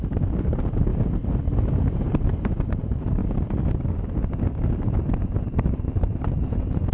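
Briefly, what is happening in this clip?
Wind buffeting the microphone over the steady running of a Triumph Tiger 800 XCx's inline three-cylinder engine at cruising speed.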